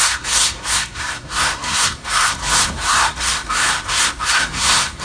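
Paint being scrubbed onto a stretched canvas in quick back-and-forth strokes, about three a second.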